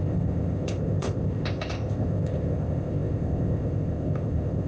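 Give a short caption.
Hand hammer striking a red-hot steel spatula blade on an anvil, in irregular runs of sharp blows with short pauses between, over a steady low hum.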